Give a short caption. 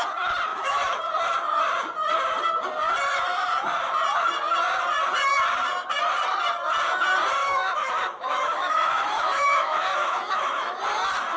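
A flock of brown laying hens clucking and squawking loudly and without a break, many calls overlapping. Hens ready to lay have been making this racket for weeks, which the owner thinks may be anger at another hen sitting in their favourite nest, though he is not sure.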